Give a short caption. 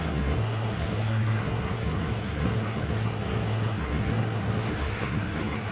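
Electric aquarium filter pump running in bathtub water: a steady low hum over an even wash of noise.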